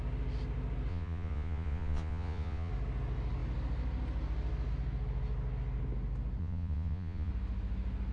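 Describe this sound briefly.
Diesel engine idling steadily, a deep even hum.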